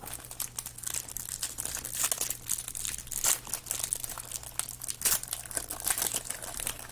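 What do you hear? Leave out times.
Plastic sleeves and wrapping crinkling and rustling in irregular spurts as trading cards are handled and sorted.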